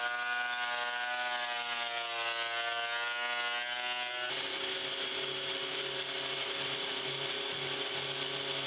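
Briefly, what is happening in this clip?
A ProCraft PD-2300 benchtop thickness planer running loud. It starts with a high motor whine while running free.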